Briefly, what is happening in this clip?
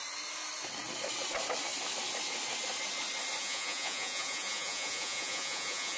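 Electric drill running a 38 mm (1.5-inch) hole saw through sheet metal, enlarging an existing 20 mm hole. It makes a steady, high-pitched grinding whine.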